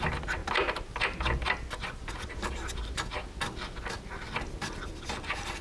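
Irregular small clicks and scrapes as the fixing screw of a Peugeot 307 rear light cluster is turned out by hand, with the sharpest clicks about half a second in and again about half a second later.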